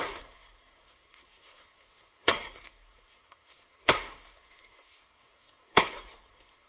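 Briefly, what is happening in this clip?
Rinaldi Calabria 700 g axe chopping into a felled log.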